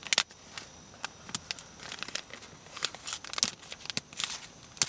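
Foil pouch of a self-heating ration pack crinkling and crackling in the hands as fingers pick at it to get it open, a run of irregular sharp crackles.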